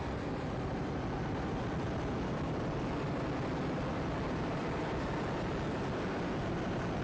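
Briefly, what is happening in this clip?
Harsh noise wall: a very loud, dense, unchanging wash of distorted noise with no pauses, pitch or rhythm.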